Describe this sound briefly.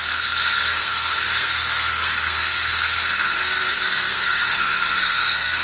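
Corded circular saw cutting through a thin concrete floor slab, running steadily under load with a continuous high whine and grinding.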